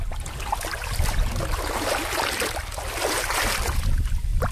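Wind rumbling on the microphone, with scattered light knocks and a hissing rush in the middle seconds as plastic bottle floats are handled.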